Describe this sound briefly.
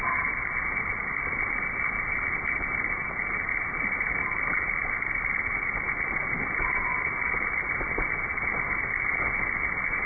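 A muffled, steady rushing hiss full of fine crackles and flutters from a mass of Mexican free-tailed bats flying out of a cave. The audio is slowed.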